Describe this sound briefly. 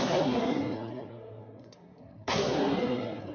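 AR-style rifle fired at a slow, steady pace.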